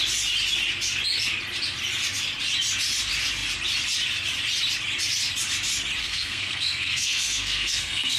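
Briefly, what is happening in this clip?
Budgerigars chirping, chattering and squawking without a break, a busy stream of quick high chirps.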